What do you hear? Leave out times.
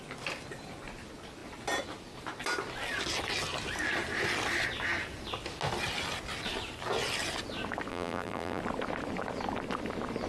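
Kitchen work with dishes and utensils.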